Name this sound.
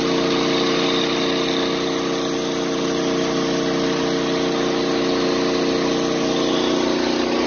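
angle grinder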